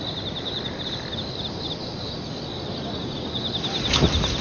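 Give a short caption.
Crickets chirping, a fast, steady high trill.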